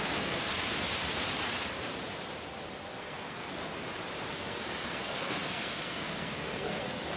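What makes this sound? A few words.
ocean waves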